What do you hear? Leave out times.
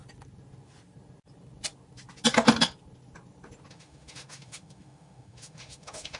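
Metal spoon scraping and clicking against a stainless-steel mesh strainer as it presses grated raw potato to squeeze out the liquid. Scattered short scrapes and clicks.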